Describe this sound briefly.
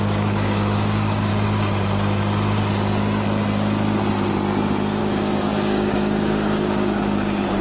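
1986 Lawn-Boy 5126 mower's two-stroke OMC F-380 engine running at a steady speed.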